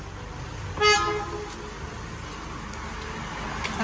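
A short car horn toot about a second in, fading within about half a second, over the steady low hum of a car heard from inside the cabin.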